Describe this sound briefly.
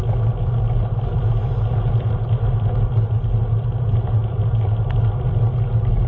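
Steady low rumble of a vehicle in motion, with a few faint ticks scattered through it.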